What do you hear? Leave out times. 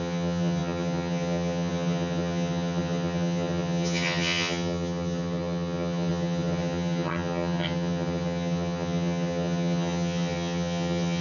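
Whole coriander seeds, cumin seeds and dried red chillies poured from a glass dish into a dry nonstick frying pan.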